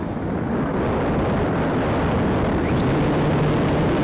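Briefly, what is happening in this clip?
Loud wind rushing over the onboard camera microphone of a Calypso RC glider in flight.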